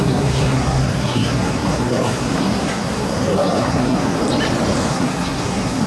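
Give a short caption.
Outdoor ambience: an insect chirping steadily in a fast, even, high rhythm over a low background rumble.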